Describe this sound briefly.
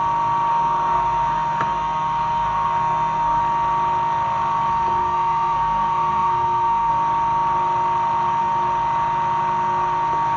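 Dynamax 127 mm electric ducted fan with a TP-5850 700kv motor running steadily at low throttle, about 3,000 rpm, with a steady high whine.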